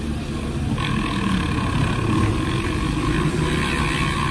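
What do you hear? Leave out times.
Handheld battery milk frother whirring as it whisks sugar into water in a plastic cup to make sugar syrup, over a louder steady low rumble of road traffic.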